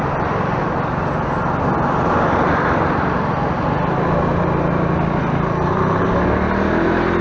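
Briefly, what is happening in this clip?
Motorcycle engine running at low road speed, its pitch dipping and rising as the bike slows and pulls away again, with wind noise on the microphone.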